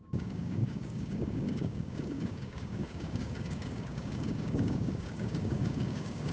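2 ft gauge Hudswell Clarke 0-6-0 steam locomotive working past with a train of coaches, its exhaust beating in uneven pulses. It is faint for under a second, then loud as the engine is close.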